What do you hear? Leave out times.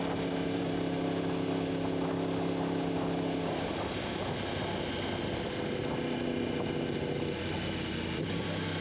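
2015 Yamaha R1M's crossplane inline-four through an Akrapovic exhaust, heard from the moving bike over a steady rushing noise.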